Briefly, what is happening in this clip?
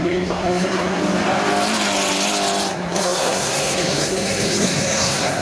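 Folkrace cars' engines running hard on a gravel track, their pitch rising and falling continually as the drivers rev up and lift off.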